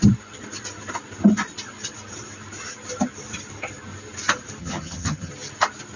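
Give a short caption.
Wet sponge rubbing over the outside of a refrigerator door.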